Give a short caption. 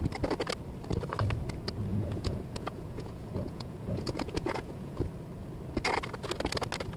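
Thin wooden jigsaw puzzle pieces clicking and scraping on a tabletop as they are picked up and fitted into place. The taps are light and scattered.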